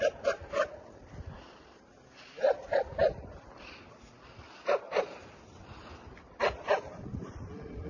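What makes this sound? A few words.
dog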